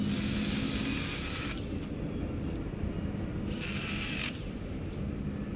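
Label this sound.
power tool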